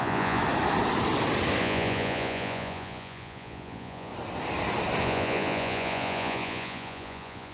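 Low surf breaking and washing up a sandy beach, the rush of the waves swelling and fading twice, with some wind buffeting the microphone.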